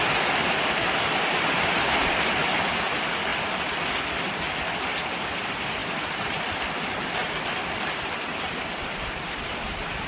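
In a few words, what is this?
rain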